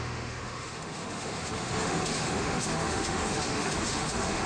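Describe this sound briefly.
Farmtrac 60 Classic tractor's diesel engine running with a steady hum.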